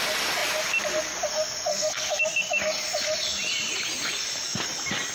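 Outdoor ambience with an animal repeating a short low note about four times a second for some three and a half seconds, with a few brief higher chirps in the middle.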